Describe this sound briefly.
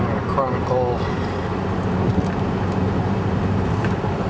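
Steady engine and road drone heard from inside a car's cabin while cruising on the highway.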